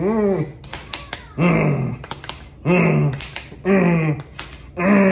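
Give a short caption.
Two people's stifled, closed-mouth laughter and humming, coming in about six short bursts. Sharp claps sound between the bursts as fists strike open palms.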